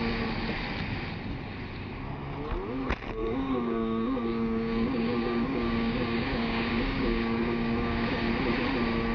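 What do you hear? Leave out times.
Racing jet ski engine running hard at a steady high pitch, easing off and picking up again several times through the turns, over a hiss of spray and wind.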